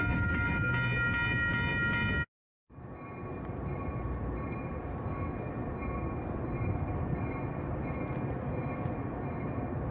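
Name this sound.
train horn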